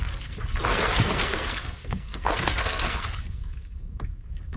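Wind rumbling on the microphone, with footsteps crunching on loose gravel for a couple of seconds, then a few scattered clicks near the end.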